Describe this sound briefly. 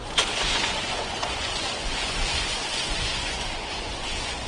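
Wind rushing through the forest treetops, a steady hissing gust.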